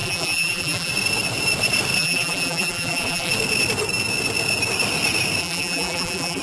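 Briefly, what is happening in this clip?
M1A1 Abrams tank passing: a steady high whine from its AGT1500 gas turbine over the loud noise of its tracks and running gear.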